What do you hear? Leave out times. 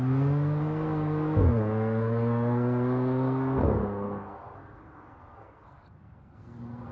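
BMW M3 sedan's twin-turbo straight-six accelerating hard.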